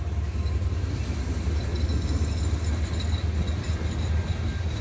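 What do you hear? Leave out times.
Freight train rolling past at close range: a steady low rumble with wheels clattering over the rail joints, and a few brief high wheel squeals.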